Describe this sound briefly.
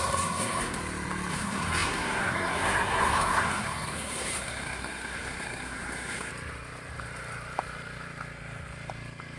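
Petrol brush cutter engine running and revving up and down unevenly as it cuts grass.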